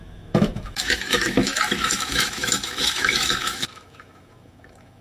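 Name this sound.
ice stirring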